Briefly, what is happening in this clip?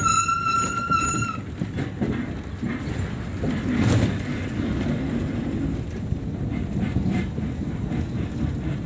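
A bus running on the road, heard from inside the cabin at an open window: a steady engine drone mixed with body rattle and road and wind noise.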